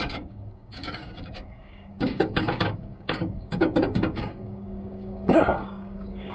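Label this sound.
smoker racks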